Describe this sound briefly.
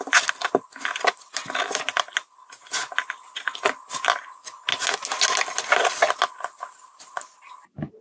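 Close-up small handling sounds of SMD soldering: steel tweezers and a soldering iron tip tapping, clicking and scraping on a small circuit board. The clicks come irregularly and densely, in short clusters.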